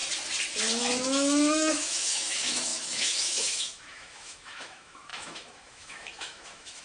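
A steady rushing hiss that cuts off suddenly about three and a half seconds in. About half a second in there is a short, rising, muffled vocal sound from a boy whose mouth is stuffed with marshmallow Peeps. After the hiss stops come a few faint small clicks.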